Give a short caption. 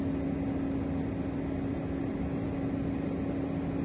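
Diesel engine of a CAT PM-102K cold milling machine running steadily, with a constant droning tone.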